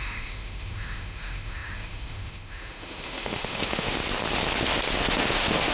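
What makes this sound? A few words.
rain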